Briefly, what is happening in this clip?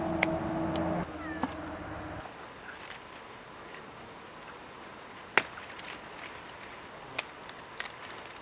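Scattered sharp clicks and snaps among the vine leaves and stems as grapes are picked by hand.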